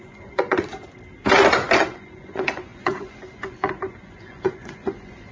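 Hard plastic container knocking and clicking as it is handled while a hot soldering iron is pushed through it to melt holes. A loud cluster of knocks comes about one and a half seconds in, then single clicks about every half second.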